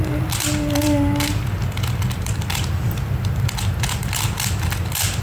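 Plastic Rubik's cube being turned by hand, its layers snapping round in a string of quick, irregular clicks.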